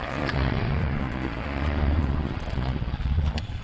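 Street traffic noise with a low, choppy rumble from a handheld camera being moved about, and two sharp clicks, one about half a second in and one near the end.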